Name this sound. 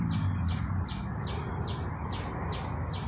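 animal chirping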